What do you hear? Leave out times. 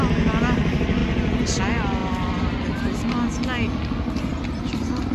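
Low, steady rumble of vehicle engines running nearby, with people's voices in the background.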